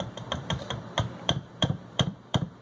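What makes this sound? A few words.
whisk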